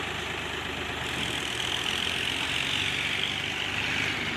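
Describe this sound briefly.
Case IH JX55T tractor engine running steadily while its hydraulic tipping trolley is raised to dump soil.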